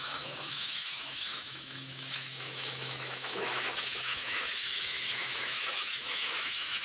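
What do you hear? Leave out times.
Wood-Mizer LT40 Hydraulic band sawmill sawing a log: a steady hiss of the band blade in the cut and sawdust being thrown out, over the steady hum of the mill's engine.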